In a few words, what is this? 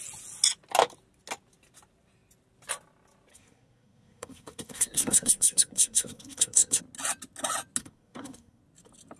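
angle grinder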